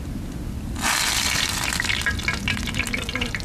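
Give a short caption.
Walleye fillets going into a hot frying pan.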